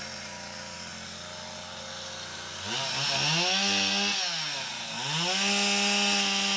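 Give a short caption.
Two-stroke chainsaw cutting pruned branches into small logs. It drops to idle.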